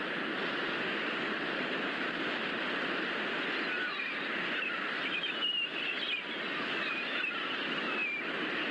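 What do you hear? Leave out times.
A steady, loud rushing noise with no words.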